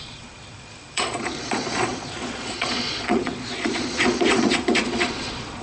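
A single sharp metallic click about a second in, then irregular small knocks and rubbing as hands handle and turn a steel bar clamped in a lathe chuck.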